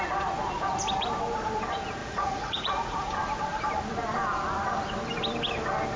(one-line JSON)
{"title": "Nullatanni, Munnar, Kerala, India - dawn Munnar - over the valley 3", "date": "2001-11-06 17:42:00", "description": "dawn Munnar - over the valley part 3. All the Dawn Munnar parts are recorded in one piece, but to cut them in peaces makes it easier to handle.\nMunnar is situated in a lustfull green valley surrounded by tes bushes. Munnar istself is a rather small and friendly town. A pleasant stay is perhaps not garanteed, but most likely.", "latitude": "10.09", "longitude": "77.06", "altitude": "1477", "timezone": "Asia/Kolkata"}